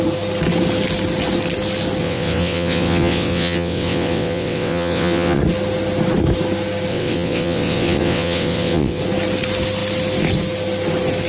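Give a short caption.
Aeroswift vacuum cleaner running with a steady motor whine while it sucks up crunchy debris.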